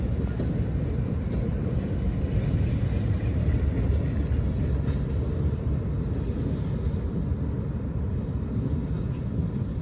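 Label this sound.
locomotive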